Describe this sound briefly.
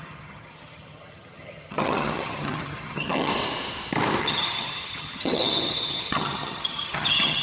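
Tennis rally on an indoor hard court.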